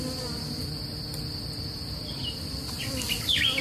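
A steady, high-pitched insect trill from crickets in the background. Near the end come a few short chirps that fall quickly in pitch.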